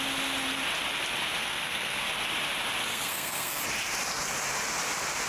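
Heavy rain pouring down in a steady, dense hiss, its sound shifting a little about three seconds in.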